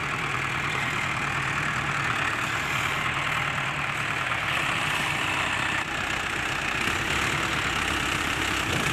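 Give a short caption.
Mahindra Arjun 555 tractor's diesel engine running steadily under load as it strains to pull a log-loaded trolley.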